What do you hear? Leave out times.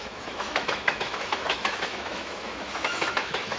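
Freight train of covered hoppers and boxcars rolling past, its steel wheels clicking and clanking steadily over the rail joints.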